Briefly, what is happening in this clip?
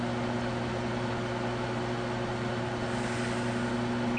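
Microwave oven running with a steady hum.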